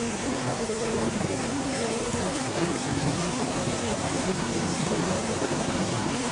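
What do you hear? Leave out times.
Steady, even rushing noise like pink noise, unchanging throughout: the masking layer of a subliminal audio track, under which the affirmations are meant to be inaudible.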